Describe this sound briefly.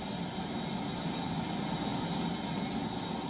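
Steady jet aircraft engine noise on an airport apron: an even rumble with a thin, high, constant whine.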